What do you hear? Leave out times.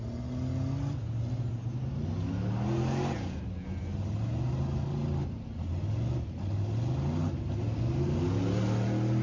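Lifted mud truck's engine revving hard as the truck churns through a deep mud pit.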